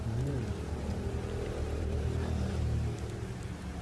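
Steady pattering rustle, like light rain, from a dense mass of farmed crickets crawling over dry banana leaves, with a low rumble underneath.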